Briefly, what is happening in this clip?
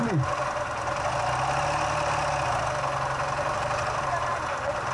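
Ural sidecar motorcycle's flat-twin engine running at low revs while it rolls slowly over rough grass.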